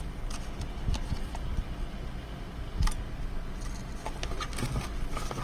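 Handling noise: faint, irregular taps and rubbing as fingers move over the camera and the 3D-printed plastic gauntlet, over a low steady hum.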